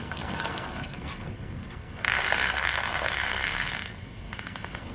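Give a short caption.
Plastic toy dump trucks pushed by hand over gritty dirt, their wheels rattling and clicking.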